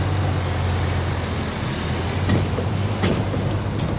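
An engine running with a steady low hum, with two short sharp sounds a little past halfway.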